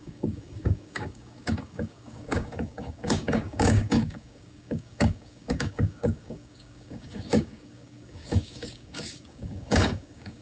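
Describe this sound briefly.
Plastic Lego bricks clicking and clattering as they are handled and pressed together: irregular sharp clicks and taps, a few louder knocks among them.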